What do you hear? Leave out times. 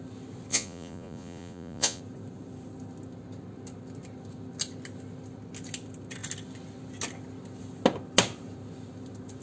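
Eggs being cracked on the rim of a glass bowl: scattered sharp taps and clicks of eggshell on glass.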